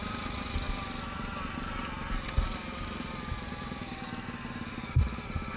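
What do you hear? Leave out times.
Honda Tornado XR 250 dirt bike's single-cylinder four-stroke engine running steadily at low revs, its pitch easing slightly downward. Three sharp low thumps cut through it.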